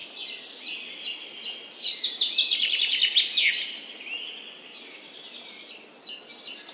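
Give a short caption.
Songbirds singing and chirping.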